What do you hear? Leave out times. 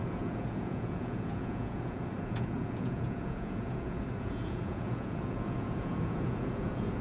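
Inside the cabin of a 2017 Tata Tigor being driven in traffic: steady engine and road noise.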